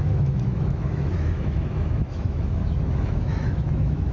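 A loud, steady low engine drone with street noise around it.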